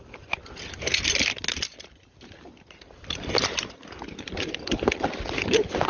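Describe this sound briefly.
Metal climbing hardware clinking and rattling, with irregular knocks and rustling.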